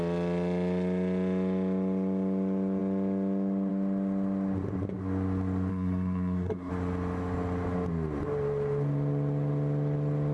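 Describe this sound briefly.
Supercharged BMW Z4 M Roadster's 3.2-litre straight-six exhaust, running through electric exhaust cutouts set ahead of the mufflers, heard from a camera mounted outside the car while it is driven. The revs rise, hold steady, and dip briefly several times like gear changes.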